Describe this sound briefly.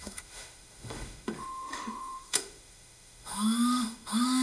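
Newly installed windshield washer pump of a 1986 AMC Eagle being tested.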